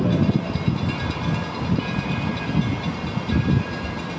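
The Edison steam locomotive running, heard as a low, uneven rumble with irregular pulses.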